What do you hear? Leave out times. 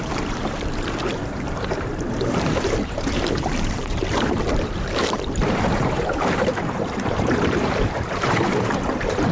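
Wind buffeting the microphone over choppy sea water lapping against the hull of a low layout boat, with a few brief splashy slaps of waves against the hull.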